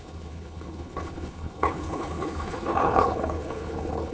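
Basalt rock sample lowered into a water-filled graduated cylinder: a knock a little under two seconds in as it enters, then a few seconds of water splashing and bubbling as it sinks.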